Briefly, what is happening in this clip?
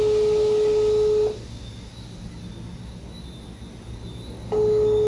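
Telephone ringback tone of an outgoing call.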